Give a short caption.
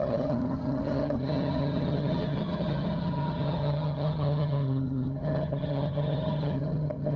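Modified BMW S54 straight-six of a race car, heard from inside the cockpit, running at steady, moderate revs while the car moves slowly.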